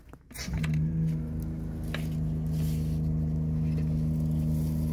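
High-pressure drain jetter's engine coming in about a second in and then running steadily, pumping water down the jet hose to clear a blocked sewer drain.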